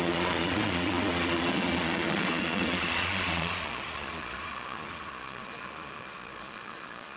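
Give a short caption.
LINT 41 diesel multiple unit passing over the level crossing: a low engine drone with wheels running on the rails.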